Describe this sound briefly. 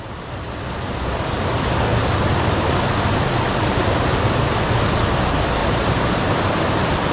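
Steady rushing of flowing river water.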